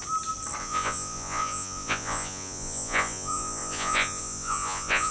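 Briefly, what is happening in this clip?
Nature ambience of crickets chirping.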